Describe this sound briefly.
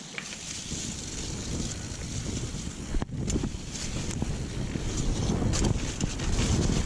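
Mountain bike riding fast down a dirt trail: wind noise on the microphone and tyre rumble over the ground.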